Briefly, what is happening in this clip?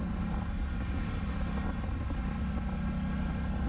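Polaris Scrambler 1000 ATV's parallel-twin engine running steadily under way as the quad rides through mud and grass.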